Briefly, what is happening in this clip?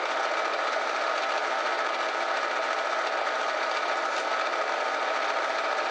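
Metal lathe spinning a brass workpiece at about 970 RPM while a fine file is stroked lightly against it, smoothing a ridge on the turned cone: a steady, even rasping hiss with a constant high tone running through it.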